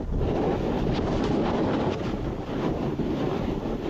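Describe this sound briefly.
Skis sliding and scraping over snow at speed down a steep slope, with wind buffeting the microphone; a continuous rumbling noise that swells and eases with the turns.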